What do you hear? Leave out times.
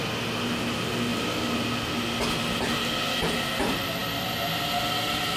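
Taiwan Railway EMU900 electric train pulling out of the station. Its wheels click over a rail joint in pairs, each pair coming a little quicker as it picks up speed, over a steady whine.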